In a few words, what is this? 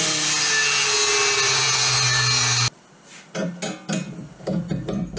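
pliers on steel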